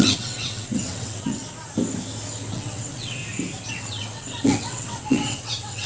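Marker writing on a whiteboard: faint, irregular taps of the marker tip against the board and a few short squeaky strokes, over a steady low hum.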